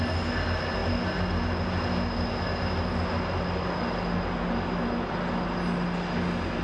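Train running on rails: a steady noise with a low hum and a thin high whine held throughout.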